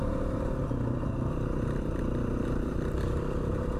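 Adventure motorcycle engine running steadily as the bike is ridden along.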